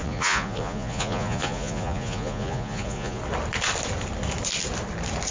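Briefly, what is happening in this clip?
A plastic-wrapped parcel being cut open with scissors and pulled apart by hand: a few sharp snips and crinkles of the wrapping.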